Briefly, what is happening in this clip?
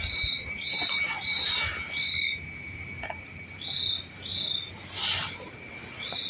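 Chirping insects outdoors.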